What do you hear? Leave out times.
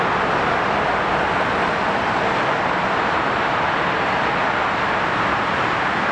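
Distant jet engines of a Eurowings Airbus narrowbody airliner spooled up on the runway for takeoff: a steady, even jet noise.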